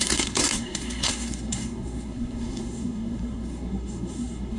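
A foil trading-card pack and its cards being handled: a few sharp clicks and crinkles in the first second and a half, then only a faint steady hum.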